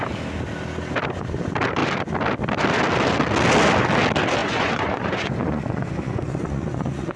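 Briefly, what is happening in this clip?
Engine of the vehicle carrying the microphone running steadily with road noise, and gusts of wind buffet the microphone again and again.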